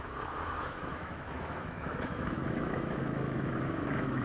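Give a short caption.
Several trail motorcycle engines running at low speed as the bikes pick their way over dirt and rubble.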